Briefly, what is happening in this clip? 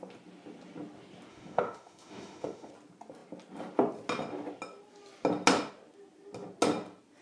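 Wooden spatula knocking and scraping against a glass bowl as thick choux pastry dough is beaten to work an egg in. The knocks come irregularly.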